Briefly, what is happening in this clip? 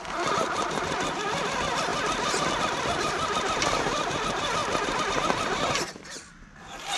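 Electric motor and gear train of an Axial Early Bronco RC crawler whining as it drives, the pitch rising and falling with the throttle.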